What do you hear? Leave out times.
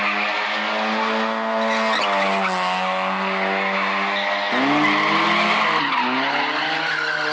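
Mazda MX-5's four-cylinder engine revving hard while drifting, tyres squealing and scrubbing. The engine pitch mostly holds steady.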